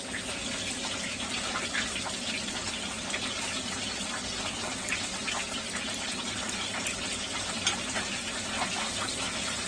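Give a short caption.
Steady hiss with faint crackling throughout, and a few light clicks of a knife and fork against a ceramic plate.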